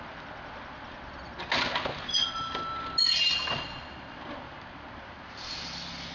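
Knocking and high-pitched squealing from a log swivel post as a one-ton log is swung around on it: a cluster of knocks about one and a half seconds in, then squeaks and a louder squeal a second or so later.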